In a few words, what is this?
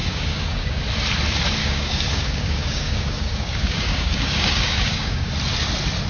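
waves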